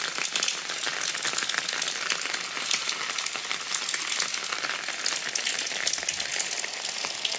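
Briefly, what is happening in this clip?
Steady rain falling, an even hiss full of small, sharp drop impacts.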